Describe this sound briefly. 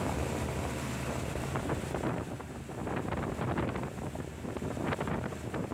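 Mercury outboard motor running steadily at speed under tow load, over the rush of water from the hull and wake.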